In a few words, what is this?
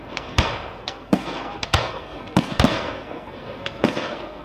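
fireworks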